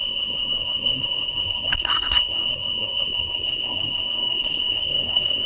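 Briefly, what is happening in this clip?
Three animal sounds in turn. First, hippopotamus calls.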